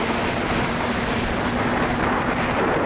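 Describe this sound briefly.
A small FPV model aircraft's motor and propeller heard from its onboard camera in flight: a steady hum at one constant pitch under loud wind rush on the microphone that swells and eases.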